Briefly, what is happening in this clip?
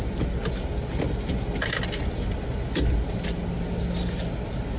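Car engine idling, heard from inside the cabin.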